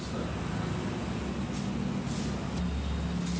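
Low, steady mechanical rumble, growing louder in the last second.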